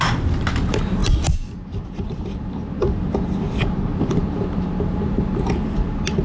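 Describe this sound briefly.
Handling noise of a camera being set up close to the microphone.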